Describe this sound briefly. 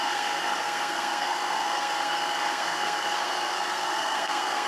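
Homemade dual-rotor permanent-magnet motor with coil-driven rotors spinning at high speed, about 3,470 rpm, giving a steady, unchanging whine.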